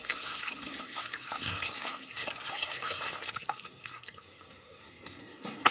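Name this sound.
water splashing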